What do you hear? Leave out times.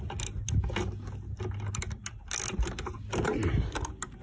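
Ratchet and socket clicking in irregular runs while unscrewing a spark plug from a small lawn mower engine.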